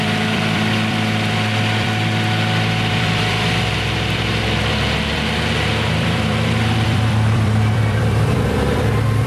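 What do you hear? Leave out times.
Claas Jaguar forage harvester running under load while cutting and chopping standing triticale, together with the diesel of a Case IH tractor hauling the trailer alongside.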